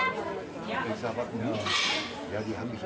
Bahnhofstraße, Eichwalde, Deutschland - Marios Eiscafé
Marios Eiscafé / Straßencafé H4n/ Protools